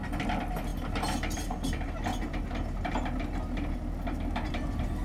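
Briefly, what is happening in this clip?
Hydraulic excavator's diesel engine running steadily.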